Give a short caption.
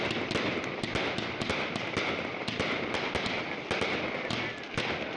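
Fireworks display going off in quick succession.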